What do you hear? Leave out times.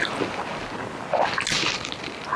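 Luosifen rice noodles being slurped and chewed.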